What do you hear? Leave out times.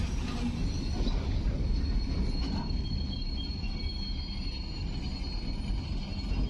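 Freight train of steel BOXN open wagons rolling past, with a steady low rumble from the wheels on the rails.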